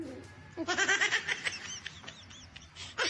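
Rapid, high-pitched cackling laughter in two bursts, one starting about half a second in and the other near the end.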